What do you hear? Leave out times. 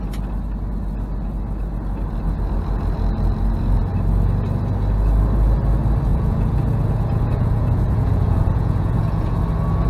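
Semi truck on the road.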